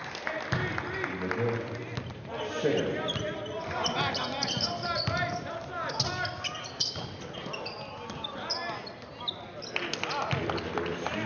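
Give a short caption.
Basketball game sounds: a ball bouncing on a hardwood court under a steady mix of voices calling and shouting, with many short knocks and clicks.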